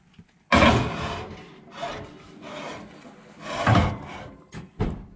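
A heavy cast-iron skillet set down and scraped across a metal oven rack as it is pushed into the oven, in several rough rubbing scrapes with a loud first one about half a second in, followed by two short sharp knocks near the end.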